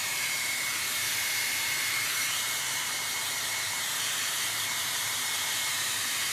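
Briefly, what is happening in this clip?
Handheld hair dryer blowing steadily with a thin, steady high whine over the airflow. It is drying freshly sprayed clear leather lacquer.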